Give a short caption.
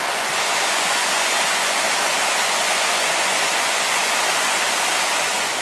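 River water rushing steadily.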